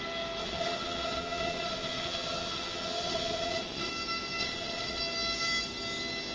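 ATC CNC wood router running, its machinery giving a steady whine of several held tones over a hiss.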